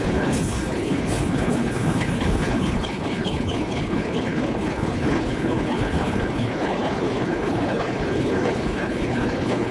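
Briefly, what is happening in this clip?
Freight train auto-rack cars rolling past close by: a steady rumble of steel wheels on rail. A thin, steady high squeal runs through it, with scattered sharp clicks and clanks from the wheels and couplers.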